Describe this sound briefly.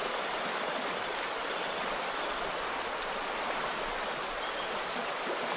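The Azusa River, a mountain river, flowing in a steady rushing wash of water, with a few short high chirps over it here and there.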